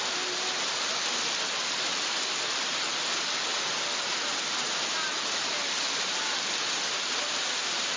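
Heavy rain pouring down in a steady, dense hiss that does not let up.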